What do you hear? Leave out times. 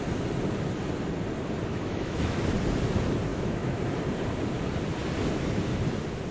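Waves washing onto a beach.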